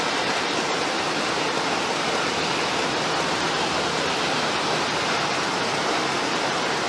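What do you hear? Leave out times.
Steady rain, an even hiss with no distinct drops, thunder or other sounds.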